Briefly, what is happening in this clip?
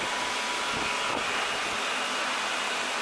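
Automatic drilling and chamfering machine at work, its spindle running steadily while the drill is fed down into the valve lifter.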